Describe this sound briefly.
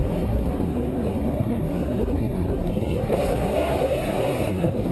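Steady, loud wind noise from airflow rushing over the camera microphone of a paraglider in flight, swelling slightly a few times.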